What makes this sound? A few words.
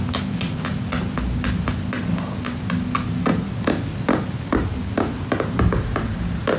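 clicks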